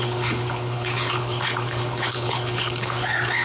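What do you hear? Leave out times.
Eating at a table: short clicks and taps of plastic forks on paper food boxes, with bites and chewing, over a steady electrical hum.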